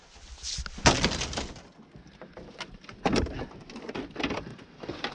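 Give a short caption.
Irregular knocks, cracks and clatters of wrecked RV trailer debris being broken up.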